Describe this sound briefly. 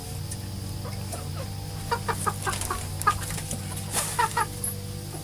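Rooster giving faint, intermittent clucks, mixed with scattered sharp clicks and knocks.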